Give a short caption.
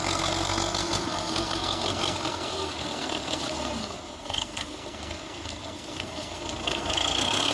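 Belarus tractor's diesel engine running steadily under load as it pulls a disc harrow over ploughed ground.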